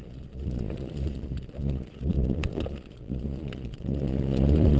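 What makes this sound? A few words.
skiing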